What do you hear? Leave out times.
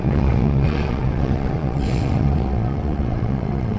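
Nuremberg U-Bahn train braking into its terminal station: the traction motors' whine falls steadily in pitch as the train slows, over a rumble of wheels on rail.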